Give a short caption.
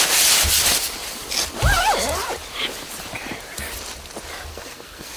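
Rustling of clothing and gear being handled.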